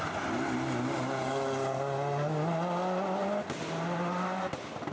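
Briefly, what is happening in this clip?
Ford Escort rally cars driven hard past the camera in several passes, the engines revving up through the gears so that the pitch climbs, drops back at each shift and climbs again.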